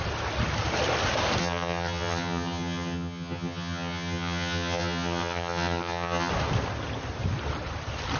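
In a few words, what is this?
sea waves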